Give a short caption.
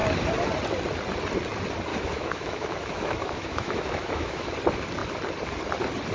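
Monsoon storm at the sea's edge: strong wind gusting over the microphone, mixed with heavy rain and breaking surf.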